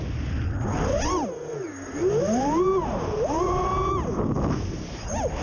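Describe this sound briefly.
The brushless motors and 5-inch props of a 7-inch FPV quadcopter whine, the pitch climbing and dropping steeply several times as the throttle is punched and chopped. Wind rushes over the onboard camera's microphone underneath.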